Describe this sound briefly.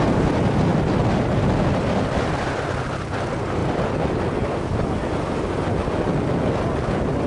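Motorcycle engine running while riding, with wind buffeting the microphone.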